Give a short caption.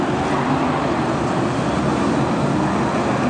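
Several BriSCA F1 stock cars' V8 engines running together as the pack circulates, loud and continuous, the engine pitch rising and falling.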